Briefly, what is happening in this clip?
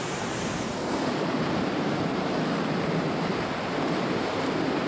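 Rushing mountain creek: whitewater pouring steadily over rocks.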